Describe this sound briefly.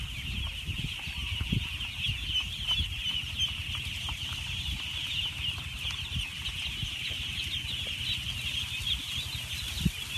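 A massed flock of about two thousand ducklings peeping all at once: a dense, unbroken chorus of short high chirps.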